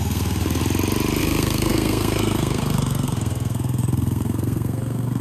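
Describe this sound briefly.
Motorcycle tricycle engine running close by with a fast, even putter.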